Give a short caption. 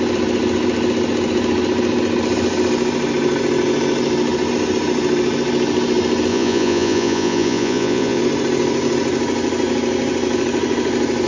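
Work Sharp electric belt sharpener running steadily with a constant motor hum, while the bevelled edge of a steel paper-cutter blade is ground on its abrasive belt.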